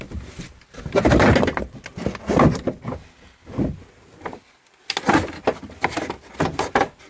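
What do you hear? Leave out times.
Audi A4 B8's plastic rear package shelf being lifted and manoeuvred out of the car cabin: irregular knocks, scrapes and rustles of the trim panel bumping against the surrounding interior.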